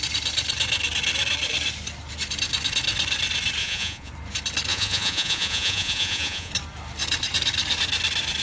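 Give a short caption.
A turning tool cutting into a spinning log on a wood lathe: a loud scraping with a fast, regular pulse. It stops briefly several times as the tool comes off the wood.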